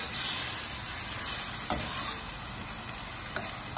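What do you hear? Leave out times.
Prawns frying in masala in a stainless steel pan, with a steady sizzle.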